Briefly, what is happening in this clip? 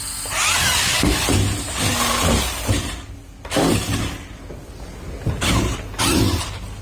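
Small electric motor and gears of a toy 4x4 RC rock crawler whining in stop-start bursts as it is driven.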